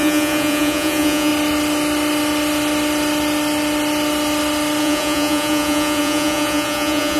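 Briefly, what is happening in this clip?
Hydraulic power pack of a vertical clothes baler running with a steady hum.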